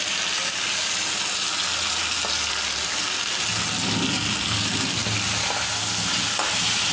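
Pieces of katla fish and spice paste sizzling steadily in hot oil in a kadhai, with a spatula stirring them near the end.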